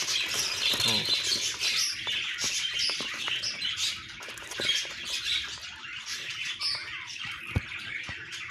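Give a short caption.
Budgerigars chirping and chattering, many short high calls overlapping without a break.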